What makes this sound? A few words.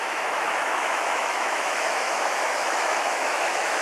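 waterfall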